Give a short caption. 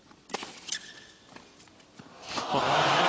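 Tennis rally on a hard court: irregular sharp pops of racket strikes on the ball and ball bounces, from a serve onward.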